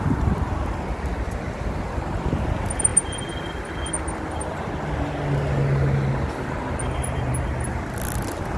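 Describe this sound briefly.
Road traffic going by, with engine rumble swelling as several vehicles pass, over steady wind noise on the microphone.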